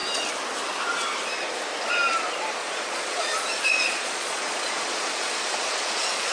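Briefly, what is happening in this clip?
Birds chirping: many short, scattered calls over a steady background hiss of outdoor ambience.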